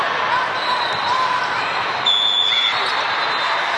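Busy volleyball-hall ambience: crowd chatter and calls with the thuds of volleyballs being struck. A referee's whistle blows once, about two seconds in, for just under a second.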